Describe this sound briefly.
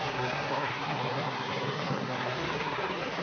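Westland Sea King search-and-rescue helicopter hovering low over the water, its rotor and twin turbine engines running steadily.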